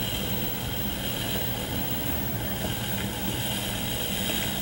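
HO scale battery-powered (dead rail) switcher locomotive running along the track with no sound decoder, so only its own mechanism is heard: a faint, steady high whine from the motor and gearing over a low hum.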